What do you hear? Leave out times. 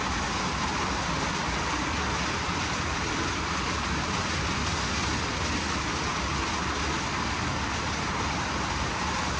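WashTec SoftCare² Takt rollover car wash running: a loud, steady rushing noise.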